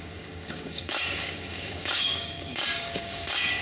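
Steel rifle targets clanging as they are struck, four sharp metallic hits in quick succession, each followed by a brief ring.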